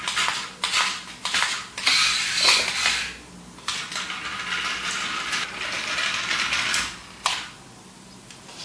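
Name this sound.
toy motor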